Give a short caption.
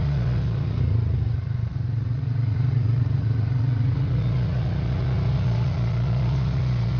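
ATV engine running at low speed, a steady low drone heard from the rider's seat, with small rises and dips in its note.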